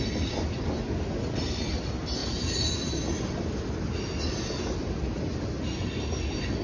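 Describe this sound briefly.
Coal train hopper cars rolling past on the rails: a steady heavy rumble of wheels and cars. High-pitched wheel squeal comes and goes on top of it.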